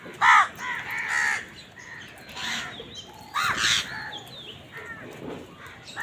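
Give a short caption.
House crows cawing.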